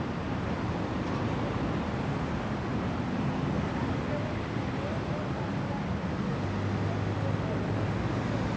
Prinzenallee, Soldiner Kiez, Wedding, Berlin - Prinzenallee - Loose paving slab in the bicycle lane
Lose Bodenplatte auf dem Fahrradweg.
Für über zwei Jahre bildete das Geräusch der wackelnden Bodenplatte so etwas wie eine unscheinbare "Soundmark" (R. Murray Schafer) dieser Kreuzung. Im September 2013 wurde sie schließlich repariert, nun ist sie verstummt.
Prinzenallee, Berlin - Loose paving slab in the bicycle lane. Having been a somewhat unpretentious 'soundmark' (R. Murray Schafer) of this street corner for at least more than two years, the pavement slab has been repaired in September 2013 - now silent.
[I used a Hi-MD-recorder Sony MZ-NH900 with external microphone Beyerdynamic MCE 82]